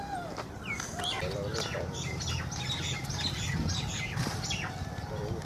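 Small birds chirping in rapid, repeated short calls over a steady low rumble.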